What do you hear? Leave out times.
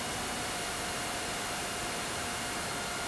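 Loud, steady rush of wind and propeller noise picked up by the Go Discover FPV plane's onboard camera in flight, with an even, high motor whine running through it.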